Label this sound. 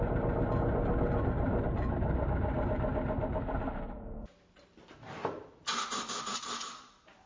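wood lathe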